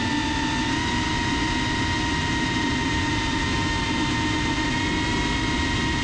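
FPV quadcopter's brushless motors and propellers whining at a steady pitch over a rush of wind noise, heard through the GoPro mounted on the drone itself.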